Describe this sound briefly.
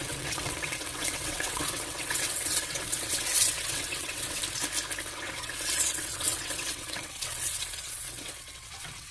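Battered eggplant slices sizzling and crackling in hot oil in a frying pan.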